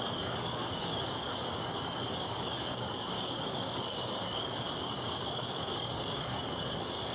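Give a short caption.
Steady chorus of crickets, a continuous high trilling that holds level throughout, over a soft even wash of background noise.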